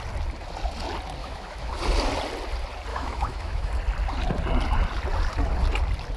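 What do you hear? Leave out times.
Wind buffeting the phone's microphone as a low rumble, with small waves lapping and splashing in shallow lake water.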